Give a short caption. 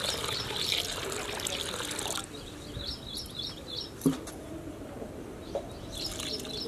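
Water pouring into a glass bowl of chana dal as the lentils are rinsed by hand.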